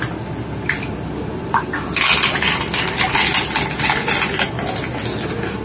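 Crisp puchka (pani puri) shell crunching as it is bitten and chewed: a dense crackle lasting a couple of seconds, after a few small clicks as it is dipped in a steel bowl of tamarind water.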